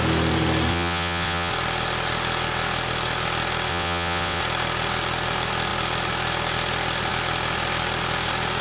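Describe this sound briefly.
Industrial sewing machine running.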